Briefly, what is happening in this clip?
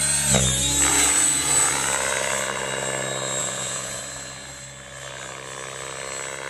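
Electric radio-controlled helicopter (a 700E) in flight. A high whine from the motor and gears sits over the rotor drone, and the pitch and loudness rise and fall again and again as it swoops and makes passes.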